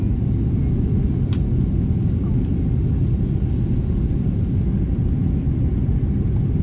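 Cabin noise of a Boeing 777-300ER on approach, heard from inside the cabin: a steady low rumble of its GE90 engines and the airflow over the fuselage. A faint click comes a little under one and a half seconds in.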